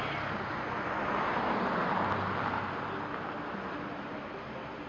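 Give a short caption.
A pickup truck driving past close by on the road.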